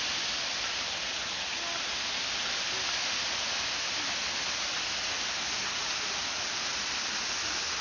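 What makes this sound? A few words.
running water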